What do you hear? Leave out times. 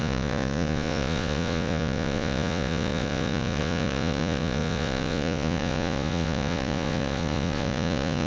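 Big hydraulic truck dumper tipping its platform.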